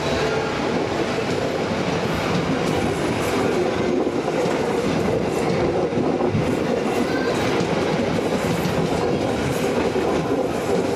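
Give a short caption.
Stainless-steel passenger coaches of a locomotive-hauled train rolling past close by, a steady rush of wheel and rail noise.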